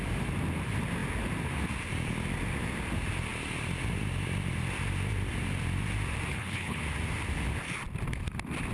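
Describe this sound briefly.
Freefall wind rushing over the camera microphone.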